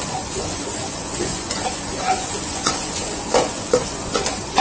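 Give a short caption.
Chopped dried scallops frying in a wok-style pan with a steady sizzle, while a spatula stirs them, scraping and tapping irregularly against the pan.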